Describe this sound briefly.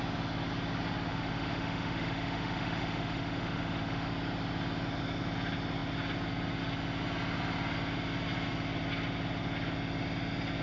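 Hot-water high-pressure washer (about 250 bar) running steadily: the even hum of its motor and pump under the hiss of the water jet blasting a brick wall.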